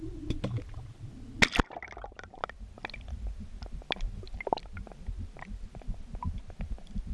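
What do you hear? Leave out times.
Sound from inside a GoPro's waterproof housing as it is lowered down a well.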